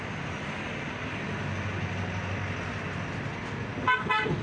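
Steady background noise, with a vehicle horn tooting twice in quick succession a little over three and a half seconds in.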